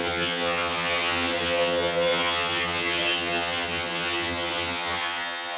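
Handheld electric circular saw cutting through a wooden plank: a loud, steady cutting noise with a high whine. The whine rises in pitch about four and a half seconds in as the cut finishes, and then the sound stops suddenly.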